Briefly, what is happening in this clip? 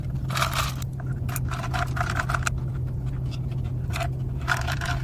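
Small clicks, taps and scrapes of a screwdriver and metal parts as a brass cuckoo clock movement is fitted and screwed into its wooden case.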